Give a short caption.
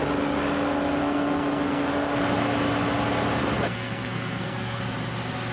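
Forage harvester and tractor running side by side while chopping corn for silage: a steady, loud engine and chopper drone with a strong hum.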